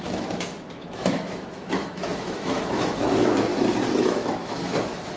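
Utility knife slicing through the packing tape along the seam of a large cardboard carton, a rough scraping that grows strongest about two seconds in and lasts several seconds, with the cardboard rustling and knocking sharply a few times.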